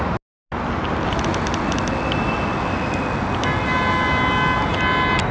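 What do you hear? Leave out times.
Steady road traffic noise from a busy city road.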